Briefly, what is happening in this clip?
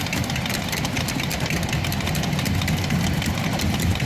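E-Steam 0-8-0 miniature locomotive pulling a long train of loaded hopper cars away from a standstill.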